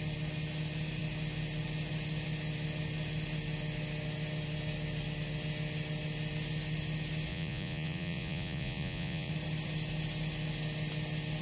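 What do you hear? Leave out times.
Heavy construction machinery's diesel engine running steadily: a constant hum with a hiss over it and no strikes or changes in pace.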